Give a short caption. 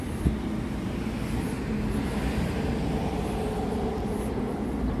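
A train passing on the elevated concrete viaduct overhead.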